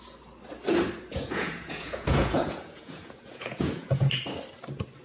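Plastic drink bottles handled on a counter: a string of irregular knocks and thuds as they are picked up and set down, with rustling between them. A sharp knock comes just before the end.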